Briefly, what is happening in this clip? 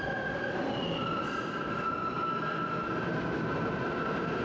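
New York City subway train of R142/R142A cars pulling out of the station. Steady train noise gives way, past the midpoint, to several whining tones from the propulsion and wheels as it accelerates away, with wheel squeal.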